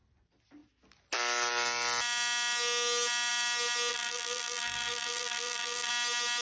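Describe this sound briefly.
Handheld electric engraving pen buzzing as its tip engraves a logo into a metal brooch.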